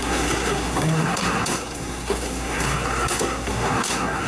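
Small screwdriver scraping and clicking against a pulse-motor circuit board as a chip is pried out of its socket, with several sharp clicks over a faint low hum.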